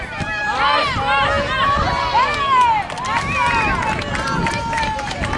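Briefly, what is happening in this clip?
Several voices shouting and calling over one another during a soccer match, unintelligible, with a few short knocks mixed in.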